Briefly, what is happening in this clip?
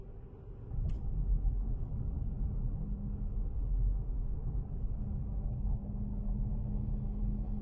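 Low engine and road rumble inside a moving car's cabin.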